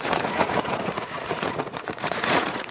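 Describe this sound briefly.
Doritos tortilla chips poured from a crinkling chip bag into a ceramic baking dish, rattling and crackling as they land and are spread by a gloved hand.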